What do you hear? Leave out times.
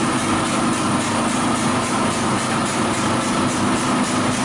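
WashTec SoftWash rollover car wash running: a steady hiss of water spray and pumps with a fast, even pulsing.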